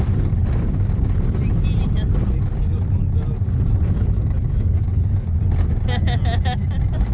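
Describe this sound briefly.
Steady low rumble of a car driving over an unpaved dirt road, heard from inside the vehicle.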